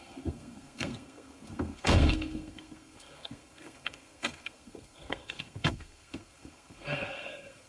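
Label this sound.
car door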